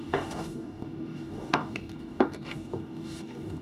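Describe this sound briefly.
Wooden 10 mm straight knitting needles clicking against each other at irregular moments as stitches are purled in super chunky yarn, with soft yarn rubbing between. There are a few sharp clicks.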